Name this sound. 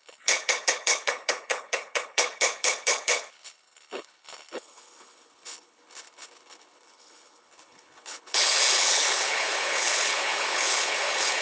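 metalworking tools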